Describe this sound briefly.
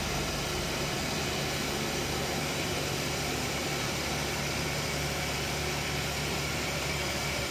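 Komatsu PC130 hydraulic excavator's diesel engine running as the boom and arm are worked, a steady machine sound with a mechanical rattle.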